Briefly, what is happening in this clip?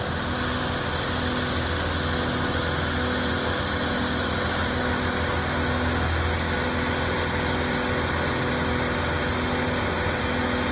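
Heavy diesel engine of a house-moving truck running steadily. It makes a low, even hum with a slow, regular pulsing under it.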